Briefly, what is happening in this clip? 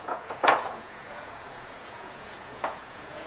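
Stone roller of an ammi grinding stone knocking on garlic cloves against the stone slab to crush them.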